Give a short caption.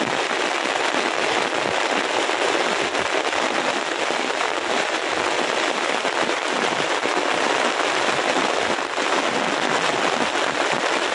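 Heavy rain falling steadily: an even hiss dotted with many small drop ticks.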